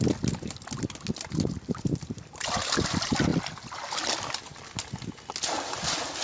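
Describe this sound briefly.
Water splashing and trickling as a wet bamboo box fish trap is emptied over a plastic crate, with scattered knocks and clatters of the trap and crate against the wooden boat.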